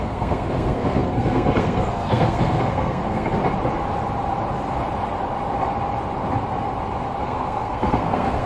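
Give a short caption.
Sotetsu 12000 series electric train running, heard inside a motor car fitted with a Mitsubishi IGBT-VVVF drive: steady wheel and rail noise with a faint motor whine.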